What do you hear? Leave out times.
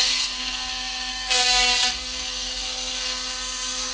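Handheld rotary power carver running with a steady whine while its bit cuts into maple in short passes.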